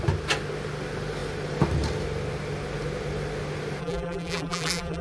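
A steady low hum, with a few light clicks and knocks as the plastic chassis and circuit boards of a disassembled stereo system are handled.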